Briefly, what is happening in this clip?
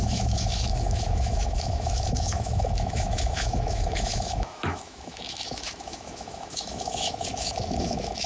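Close-up handling sounds of gloved hands wrapping seasoned rice in soft, washed aged-kimchi cabbage leaves: small wet, sticky clicks and squishes of rice and cabbage, over a steady faint hum. The background changes abruptly a few times.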